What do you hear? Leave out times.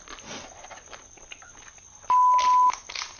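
Close-miked eating of golgappa (pani puri): crisp puri shells cracking and crunching in the mouth, with scattered small clicks and smacks, over a faint steady high-pitched whine.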